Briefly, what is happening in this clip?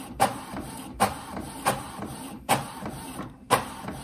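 Epson EcoTank ET-3850 inkjet printer printing a color copy.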